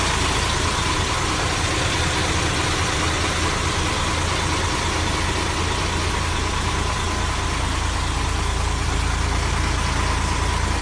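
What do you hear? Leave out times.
A Mercedes-Benz Axor 1840 truck's diesel engine idling steadily, heard first inside the cab as a deep even hum.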